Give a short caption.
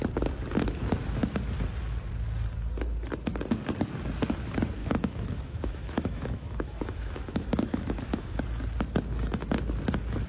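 Fireworks display: aerial shells bursting overhead in a dense, irregular barrage of bangs and crackles over a low rumble.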